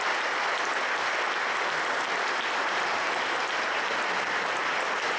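Lecture-hall audience applauding, a steady, even clapping.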